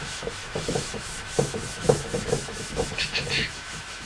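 A cloth wiping dry-erase marker off a whiteboard in quick, repeated scrubbing strokes.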